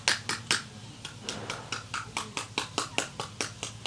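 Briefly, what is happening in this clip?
A knife cutting and scraping into a pomegranate.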